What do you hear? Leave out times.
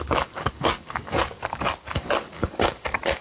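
Close-miked eating: steady crunching and chewing of kimchi and noodles, with rapid wet mouth clicks.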